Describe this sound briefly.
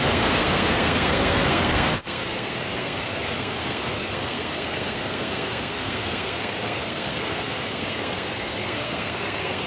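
Steady rush of a nearby forest stream or small waterfall.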